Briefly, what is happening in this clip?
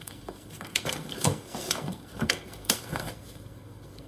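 A wooden spatula stirring thick clay paste in a plastic measuring jug.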